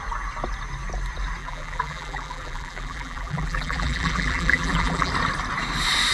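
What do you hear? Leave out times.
Scuba diver's open-circuit regulator underwater.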